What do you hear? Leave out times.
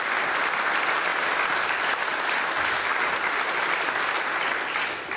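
A large audience applauding steadily and without pause, a standing ovation.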